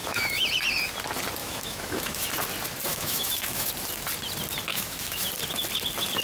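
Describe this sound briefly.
Farmyard ambience: short bird calls and scattered light clicks and rustles over a low hiss.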